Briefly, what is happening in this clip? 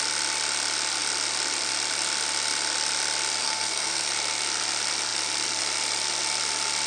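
Home-movie film projector running: a steady mechanical whir with a constant hum and a thin steady whine, unchanging throughout.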